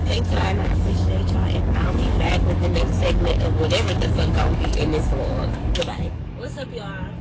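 Loud low rumble of a moving car heard from inside the cabin, with a woman's voice talking under it; the rumble drops away sharply about five and a half seconds in.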